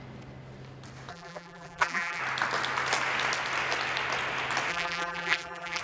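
Audience applauding, starting about a second in, swelling to full strength and then dying away near the end.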